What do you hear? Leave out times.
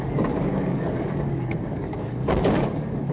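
Cabin sound of a Subaru Impreza WRX STi rally car's turbocharged EJ25 flat-four driven hard. The engine note climbs and drops back with each gear change.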